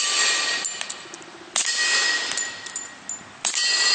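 Three suppressed .45 ACP pistol shots from an FNP-45 Tactical, just under two seconds apart, each followed by the ringing clang of steel plate targets being hit.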